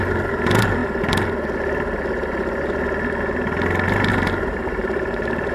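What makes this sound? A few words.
ATV engine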